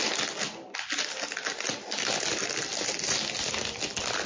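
Clear plastic packaging around a rolled diamond painting canvas crinkling as it is handled and unwrapped. Dense crackling, loudest at the start, with a brief pause about half a second in before it carries on.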